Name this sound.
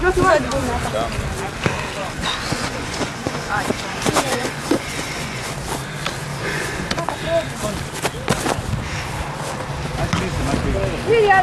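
football match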